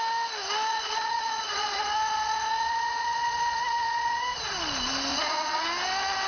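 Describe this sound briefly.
Small two-stroke nitro engine of an RC buggy, heard from on board the car, running at high revs. Its pitch drops each time the throttle is lifted and winds back up as it accelerates again, about half a dozen times.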